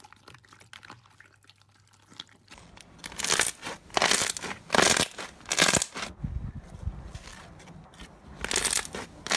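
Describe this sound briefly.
Hands squeezing and pressing slime, clip after clip, with crackling and crunching.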